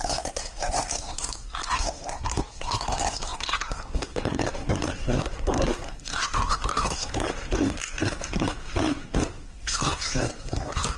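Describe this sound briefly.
Thin hemispherical ice shells being bitten and chewed close to a clip-on microphone.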